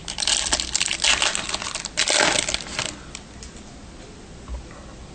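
Panini Prizm Draft Picks foil card pack being crinkled and torn open, with the loudest rip about two seconds in.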